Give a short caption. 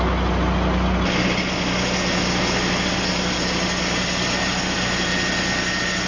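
Lucas Mill swing-blade sawmill running at full speed, its Kohler engine driving the circular blade through a log in a long steady cut.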